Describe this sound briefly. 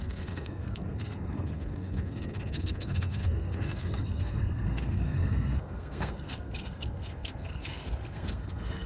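Pencil scratching on an expanded polystyrene (thermocol) block.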